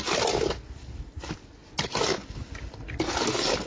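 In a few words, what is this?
shovel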